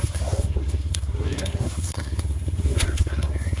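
A motor vehicle's engine idling close by: a steady low rumble with rapid, even pulses. Faint voices talk over it.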